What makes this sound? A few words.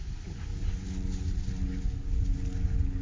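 wind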